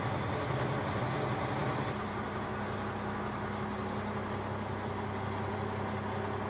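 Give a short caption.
KiHa 40 diesel railcar's engine idling steadily with the car standing at a station.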